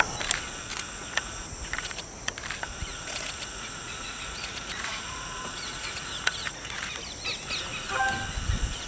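Birds chirping and calling over a steady high-pitched hiss, with scattered short clicks, and a brief louder call about eight seconds in.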